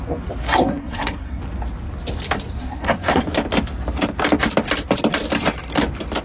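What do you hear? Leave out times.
Ratchet strap being cranked tight by hand: a couple of knocks.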